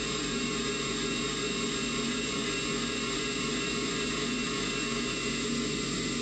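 Haas Mini Mill 2 CNC vertical mill cutting a 6 mm steel plate under flood coolant: the spindle and the cut give a steady machine whine with several held tones over a constant hiss.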